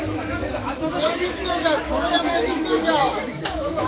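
Crowd chatter: several people talking at once, close by.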